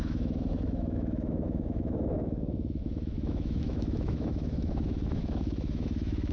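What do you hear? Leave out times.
Dirt bike engine running hard on a motocross course, its pitch swinging as the throttle opens and closes.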